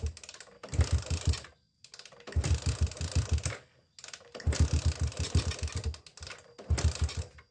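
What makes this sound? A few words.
motorcycle engine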